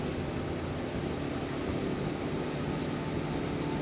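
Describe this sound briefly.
Motorcycle engine running steadily at cruising speed, heard from on the bike, with wind rushing over the microphone.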